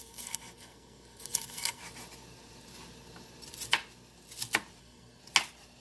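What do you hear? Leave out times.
Chef's knife chopping a green bell pepper on a wooden cutting board.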